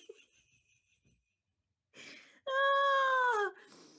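A person's helpless laughter: a run of laughs trails off, then after a short breathless pause comes one long high-pitched squeal of laughter, held for about a second and falling in pitch at its end.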